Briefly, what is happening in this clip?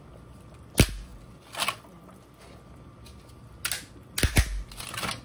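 Pot of lasagna noodles at a low steady boil, broken by about five sharp clicks and snaps.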